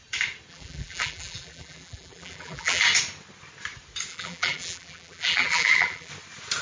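Metal clicks and light knocks of a TR3 rifle being stripped as the dust cover and recoil spring assembly are worked out of the receiver. There is a short run of clicks about two and a half seconds in and a louder group shortly before the end.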